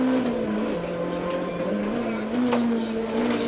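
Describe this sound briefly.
Mitsubishi Mirage (CJ4A) rally car's engine heard from inside the cabin at full stage pace, its revs climbing through each gear and dropping sharply at shifts and braking, several times over.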